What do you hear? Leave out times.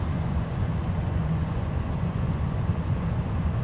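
A large vehicle engine idling with a steady low rumble.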